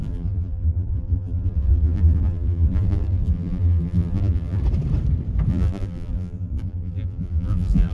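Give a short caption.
Steady low rumble inside a car cabin as it drives over a rough dirt track, with strong wind buffeting the car and occasional knocks from the bumps.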